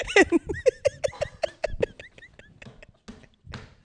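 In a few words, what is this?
laughter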